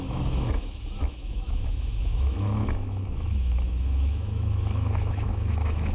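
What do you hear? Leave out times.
Jet ski engine running at speed, its pitch dropping and climbing again several times as the throttle is eased and opened, over the rush of water and spray against the hull.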